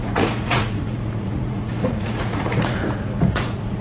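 Scattered light knocks and clicks from a person shifting on the floor under a car's rear bumper and handling a tool, with a sharper knock near the end, over a low steady hum.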